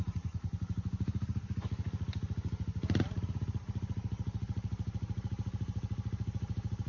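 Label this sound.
motorcycle engine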